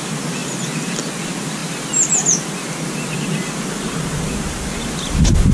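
A small songbird chirping: a quick run of three high, falling chirps about one and a half seconds in, with a few fainter chirps around it, over steady outdoor background noise. A low rumble starts near the end.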